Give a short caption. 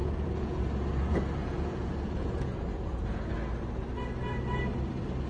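Vehicle engine running at idle.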